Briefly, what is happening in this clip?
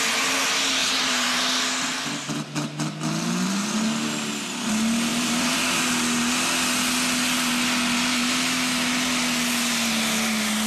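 Diesel pulling-tractor engines run wide open under the load of a weight-transfer sled, pouring black smoke.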